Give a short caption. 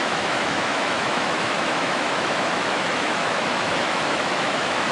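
Fast-flowing river water rushing steadily over riffles, an even, unchanging rush.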